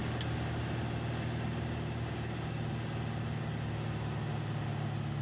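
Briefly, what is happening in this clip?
Light single-engine propeller airplane's piston engine and propeller heard from inside the cabin, a steady loud drone on the landing approach.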